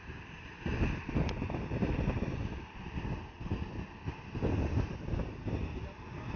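Boeing 737 jet engines running with a steady whine as the airliner turns on the runway, under heavy gusts of wind buffeting the microphone.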